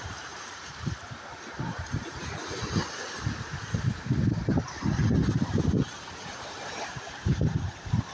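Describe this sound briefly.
Small sea waves breaking and washing over a rocky, seaweed-strewn shore.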